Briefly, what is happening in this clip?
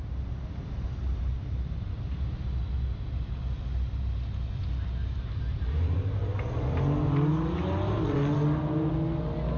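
A steady low rumble.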